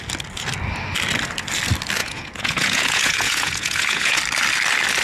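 Plastic film and bags crinkling and rustling, with small crackles and squishes, as a gloved hand rummages through rotting fruit in a bin. The crinkling grows busier and louder about halfway through.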